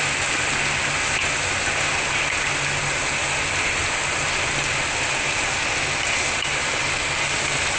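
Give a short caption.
Onion-and-spice masala sizzling steadily in hot oil in a steel pot, with a few light clicks.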